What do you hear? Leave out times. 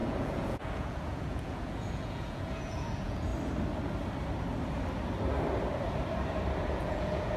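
Kawasaki Heavy Industries C151 MRT trains in an underground station behind platform screen doors.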